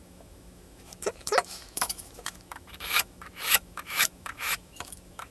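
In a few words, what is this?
file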